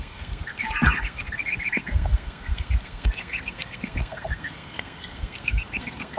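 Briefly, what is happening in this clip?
Ducklings peeping in quick high trains of calls, in repeated clusters.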